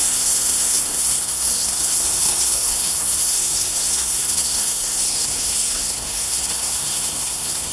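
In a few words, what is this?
foam sprayer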